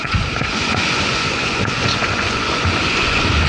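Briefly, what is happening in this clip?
Sea washing against a rocky shore, a steady hiss with scattered small clicks.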